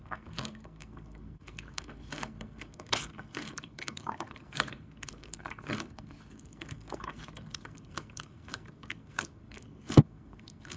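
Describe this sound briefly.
Hands squeezing and folding thick slime make a dense run of loud crackling, popping clicks.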